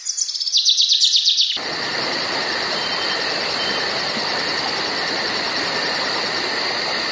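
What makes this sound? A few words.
crickets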